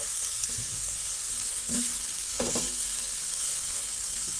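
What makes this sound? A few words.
frying vegetables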